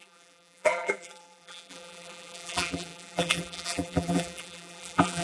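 A metal pot lid clatters about half a second in. Then a wooden spoon stirs chunks of raw beef and bones in a stainless steel pot, with irregular knocks and scrapes against the metal.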